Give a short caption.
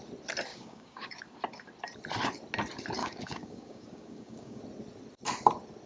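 A whisk stirring dry powdery ingredients in a ceramic mug, with short, uneven gritty scraping strokes.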